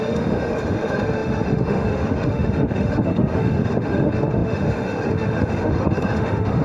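Electric bike riding along a paved road: a steady motor whine over a rumble of tyre and wind noise.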